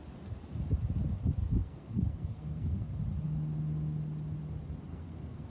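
Gusty low rumble of wind buffeting a phone microphone outdoors, easing after about two seconds. A steady low hum comes in for a couple of seconds around the middle.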